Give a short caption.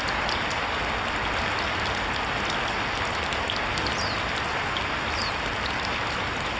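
A steady, even hiss throughout, broken by three brief sharp clicks.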